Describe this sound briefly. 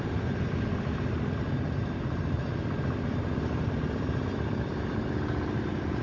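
Single-cylinder radiator-cooled diesel engine of a two-wheel hand tractor running under way with a rapid, even thump.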